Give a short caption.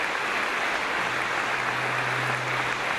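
Audience applauding steadily.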